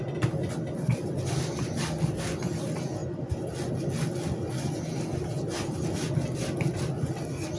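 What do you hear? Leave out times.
Wooden rolling pin rolling out bread dough on a floured surface, a soft repeated rubbing.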